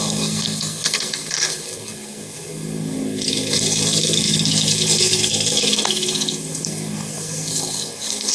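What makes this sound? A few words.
hum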